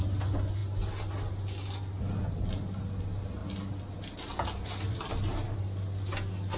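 A steady low mechanical drone, with scattered light knocks and clatter as a plastic detergent bottle is taken from a cupboard and handled.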